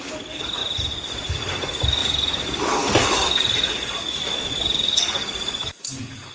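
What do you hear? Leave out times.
Crickets chirping in a steady, pulsing high trill, over soft low thumps and faint murmuring of people walking.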